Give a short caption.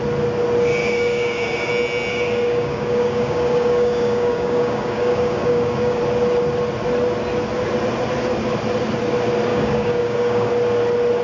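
San Francisco cable car powerhouse machinery running: the drive motors and big winding sheaves that pull the street cables make a loud, steady mechanical hum with a constant whine.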